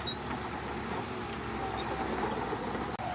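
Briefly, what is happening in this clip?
Shantui crawler bulldozer's diesel engine running steadily under load as it pushes sand with its blade, a deep drone with a steady higher whine on top.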